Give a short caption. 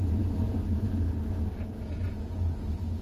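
Mark VII soft-touch car wash working over the vehicle, heard from inside the cabin: a low rumble of the spinning cloth brushes and machinery.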